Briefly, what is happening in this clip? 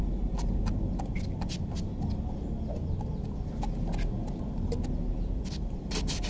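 Red junglefowl rooster pecking rice grains from a bare palm.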